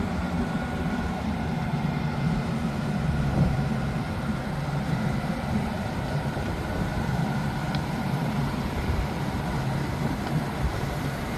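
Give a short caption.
Kubota ARN98 six-row combine harvester running and driving on its rubber tracks with a steady diesel engine hum. It grows louder as it comes close.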